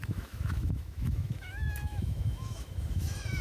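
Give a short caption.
A cat meowing, about three short meows.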